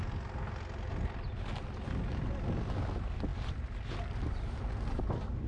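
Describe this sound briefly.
Engine of a heavy diesel farm machine running steadily.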